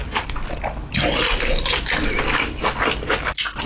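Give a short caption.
A person chewing a mouthful of food close to the microphone.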